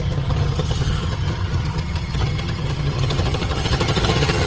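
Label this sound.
paramotor engine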